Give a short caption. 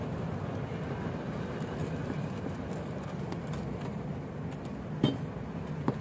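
Steady low background rumble.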